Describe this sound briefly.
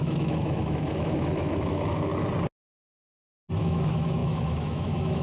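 A drag car's V8 engine idling steadily.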